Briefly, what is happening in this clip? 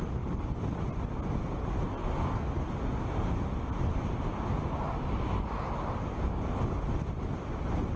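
Steady road and wind noise from a moving car, heaviest in the low end, with swells as oncoming vehicles pass.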